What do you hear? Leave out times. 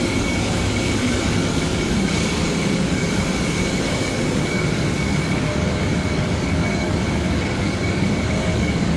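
1995 Dainichi F50 CNC lathe standing powered on: a steady machinery hum with a faint constant high whine.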